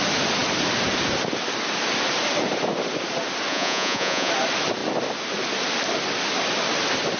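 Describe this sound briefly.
Steady, even rushing noise with no distinct calls or knocks.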